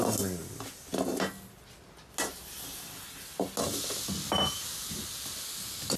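Metal karahi clanking and scraping as it is handled and set on a stove: a series of separate knocks and clinks, one with a short metallic ring about four and a half seconds in. A faint steady hiss sits behind them from about two and a half seconds in.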